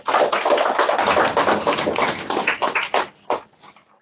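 A small audience applauding: a spatter of overlapping hand claps that thins out to a few last single claps about three and a half seconds in.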